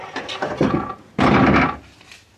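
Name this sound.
miter saw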